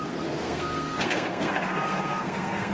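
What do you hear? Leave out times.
Caterpillar 320D GC excavator's diesel engine running under load as it digs and spreads soil.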